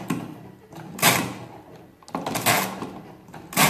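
Main crank of a 1920s Rapid pinwheel calculator turned three times with stiff, quick strokes, each turn a short mechanical rattle of the pinwheel and accumulator gearing, about a second and a quarter apart.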